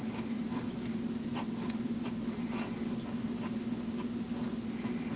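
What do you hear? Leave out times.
The flexible 14k gold nib of a vintage Waterman 754 fountain pen scratching lightly on Rhodia paper in short, irregular strokes as script is written, over a steady low hum.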